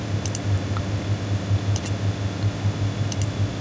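Computer mouse clicking: three quick pairs of clicks, about half a second, two seconds and three and a third seconds in. A low steady hum runs underneath.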